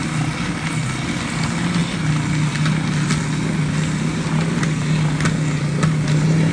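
N scale Atlas CN GP40 model locomotive's electric motor humming steadily as it runs slowly along the track, with scattered light clicks; the hum stops near the end as the locomotive halts.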